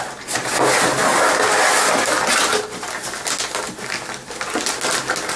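Wrapping paper and packing material crinkling and rustling as items are lifted out of a cardboard gift box. The rustling is loudest from about a second in to two and a half seconds, then turns to fainter rustles and light taps.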